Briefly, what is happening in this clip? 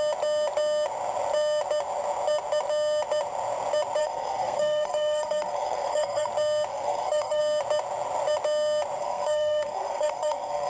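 Morse code sent on a WB9LPU GoBug semi-automatic (bug) key, heard as a keyed sidetone beep: one steady mid-pitched tone broken into quick runs of dots and longer dashes.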